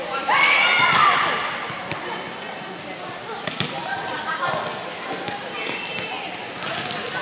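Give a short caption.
Gym noise: girls' voices calling out.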